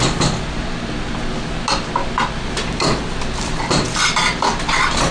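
Metal drivetrain parts from a Snapper rear-engine rider's rear end clinking and knocking as they are handled on a workbench: a handful of scattered, sharp clinks and clanks.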